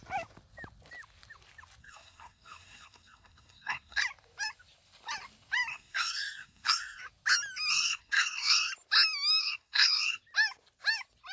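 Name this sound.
puppy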